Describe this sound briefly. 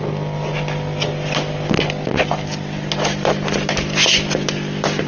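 Tortoise's claws and shell clicking and scraping on a wooden floor as it walks.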